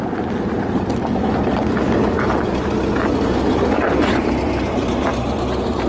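VW Typ 166 Schwimmwagen's air-cooled flat-four engine running as the car drives over rough, sloping dirt. Scattered knocks and crunches come from the wheels and body, the loudest about three and a half seconds in.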